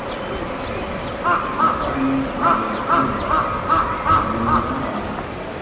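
A bird calling a quick series of about eight short calls, each a little under a second apart.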